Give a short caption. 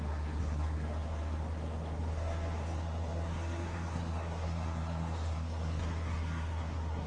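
Heavy diesel engine of earthmoving machinery running, a steady low drone.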